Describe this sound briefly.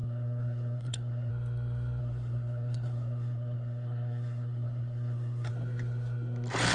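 ROYAL sewing machine stitching fast in freehand machine embroidery on cotton in a hoop. A steady low hum comes first.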